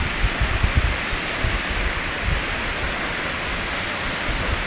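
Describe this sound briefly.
Waterfall fed by spring snowmelt runoff pouring down a rock face, a steady rushing hiss.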